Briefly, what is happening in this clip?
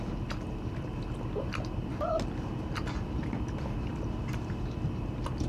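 White Swiss Shepherd puppies eating from a metal bowl: wet chewing with many scattered small clicks.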